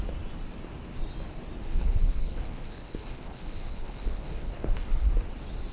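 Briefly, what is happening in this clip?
Insects chirring steadily in a high band, with a few low rumbles rising and falling now and then.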